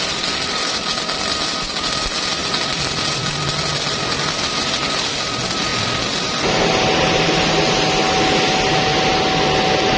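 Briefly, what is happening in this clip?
MIG welding arc from a Stahlwerk InMIX-6LV welder, set to roughly 86–100 A and 17.5–17.8 V, sizzling steadily while a bead is laid.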